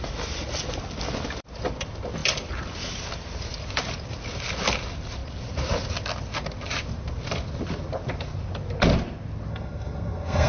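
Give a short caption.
Scattered footstep clicks.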